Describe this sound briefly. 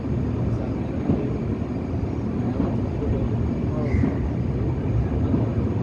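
Indian Railways express train heard from inside a coach as it pulls out of the station: a steady low rumble of wheels on the rails, with occasional faint clicks.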